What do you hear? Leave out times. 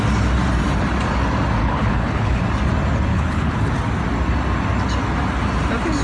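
Steady low rumble of a car engine running at idle.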